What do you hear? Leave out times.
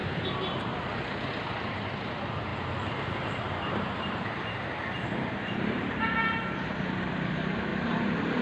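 Steady street traffic from passing motorcycles, a jeepney and cars.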